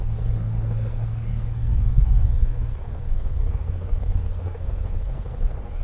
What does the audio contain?
Soundscapes > Nature
Sounds recorded on a farm, using a Zoom H5. Chickens, bugs, light wind, trucks out in the distance. The ambiance of a warm late summer day.